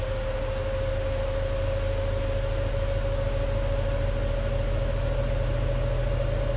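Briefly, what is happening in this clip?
Sharp ES-TX8E top-loading washer-dryer in its spin cycle: a steady motor whine climbing slowly in pitch, over a low rumble and a hiss.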